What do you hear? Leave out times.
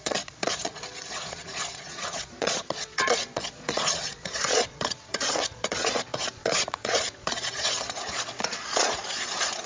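Food being stirred in a sizzling pan, the utensil clicking and scraping against it again and again.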